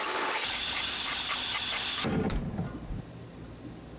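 Milwaukee abrasive chop saw cutting through a pattern-welded damascus steel billet: a loud, harsh grinding hiss. It cuts off suddenly a little over two seconds in, followed by a low thump and quieter sounds.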